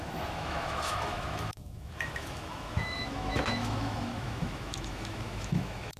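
Steady low rumble and hiss with a few light knocks, the sound cutting out briefly twice.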